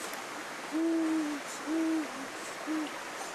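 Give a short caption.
A series of short, low, steady hoots, about eight in all.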